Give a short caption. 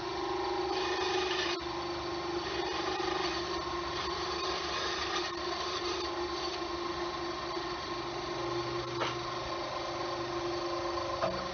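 Benchtop bandsaw running with a steady hum while its blade cuts through an oak board fed by hand.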